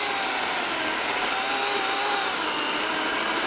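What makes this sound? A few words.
electric chainsaw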